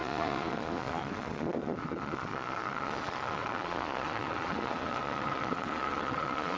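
Fishing boat's outboard motor running at speed across choppy lake water, with wind buffeting the microphone. A steady high whine comes in about one and a half seconds in.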